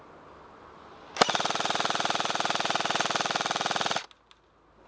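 M4-style airsoft rifle firing one sustained full-auto burst of nearly three seconds, a fast even rattle that starts with a sharp click and cuts off abruptly.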